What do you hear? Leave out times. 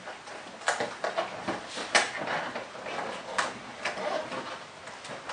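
Scattered light clicks and taps with faint rustling, from plastic kit parts and tape being handled.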